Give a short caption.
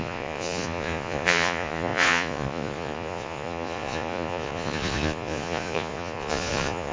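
Narrow-gauge train running along the track: a steady rumble of the carriage with irregular clacks from the wheels passing over rail joints.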